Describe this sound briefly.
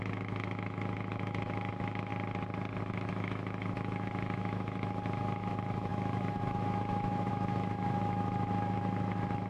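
Scania 144L 530's V8 diesel on open pipes at a steady motorway cruise: a constant deep drone with a thin steady whine above it, heard from a car running alongside.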